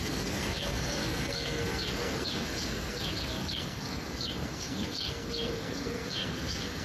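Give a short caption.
Sparrows chirping over and over, many short high chirps in quick succession, over steady background noise.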